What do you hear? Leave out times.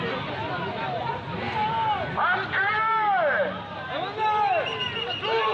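Crowd of protesters shouting and jeering, many raised voices overlapping without a break.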